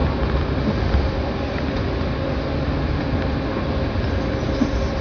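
Seibu 4000 series electric train running at speed, heard from inside the passenger car: a steady rumble of wheels on rail with a faint steady hum.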